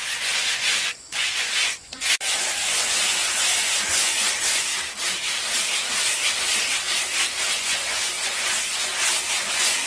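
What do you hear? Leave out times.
Steady, rough rubbing and scraping of a tool across a hard surface, close by.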